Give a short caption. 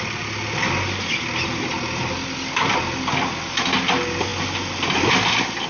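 Backhoe loader's diesel engine running steadily while its bucket knocks down a brick wall, with repeated crashes and clatter of breaking brickwork throughout.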